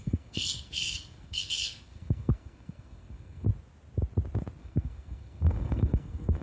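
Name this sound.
francolin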